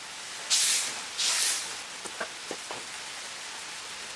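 Two short scraping rustles about half a second apart, then a few faint light clicks, as the AC condenser is worked into place in front of the radiator.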